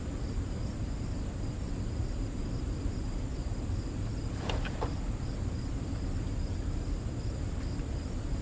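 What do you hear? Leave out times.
Steady low rush of water pouring through and below a spillway.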